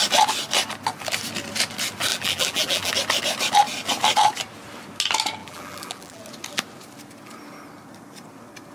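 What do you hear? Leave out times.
Hacksaw cutting across a small cartridge filter of pleated paper with metal end caps, in fast back-and-forth strokes with two brief pauses.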